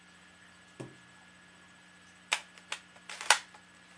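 Plastic magazine of a spring airsoft machine pistol being handled and pushed into the grip: a soft knock about half a second in, then a few sharp plastic clicks in the second half, the loudest near the end as the magazine goes home.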